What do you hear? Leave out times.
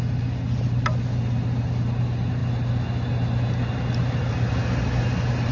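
A steady low hum.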